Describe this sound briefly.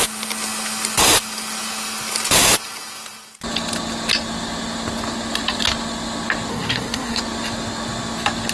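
Vacuum desoldering gun sucking solder off circuit-board pads to free an audio amplifier chip.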